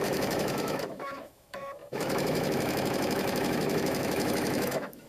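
Sewing machine stitching a quarter-inch seam through two pieces of quilting cotton, a fast even run of needle strokes. It runs for about a second, pauses briefly, then runs again for about three seconds and stops near the end.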